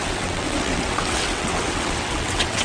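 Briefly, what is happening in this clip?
Steady rushing wind noise on the microphone, with a few faint clicks as a wet rope is hauled in by hand.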